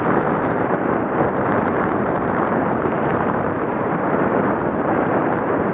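Steady rushing wind noise buffeting the microphone of a moving bike, with the rumble of its tyres over a snow-packed road.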